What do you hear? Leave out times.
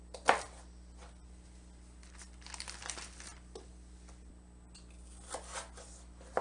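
Kitchen knife dicing peeled carrots into small cubes on a cutting board.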